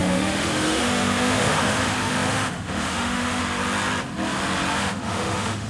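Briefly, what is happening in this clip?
Lifted mud-bog truck on tall tractor-style tires revving hard through a mud pit, engine pitch climbing as it digs in, over a steady hiss of spinning tires and spraying mud.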